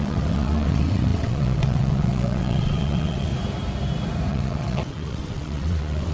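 Low rumble of street traffic, swelling for a couple of seconds as a vehicle goes by, with a couple of faint clicks.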